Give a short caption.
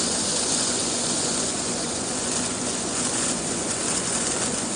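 High-voltage current from a neon sign transformer arcing through baking-soda-soaked wood between two nails, sizzling and crackling steadily as it burns Lichtenberg figures into the board. There is a steady hum underneath.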